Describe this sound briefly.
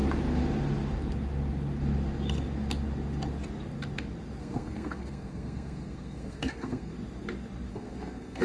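Light clicks and taps of an electric-bike charger's circuit board and parts being handled.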